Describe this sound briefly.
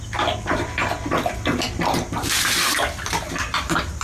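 A dog lapping and slurping runny ragi malt porridge from a stainless steel bowl, as a long run of quick, irregular wet laps.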